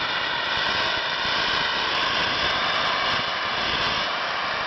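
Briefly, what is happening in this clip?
Sandblaster nozzle blasting abrasive against a locomotive's steel cab side, stripping off the paint and numbers: a loud, steady hiss whose tone wavers slowly as the nozzle is swept over the panel.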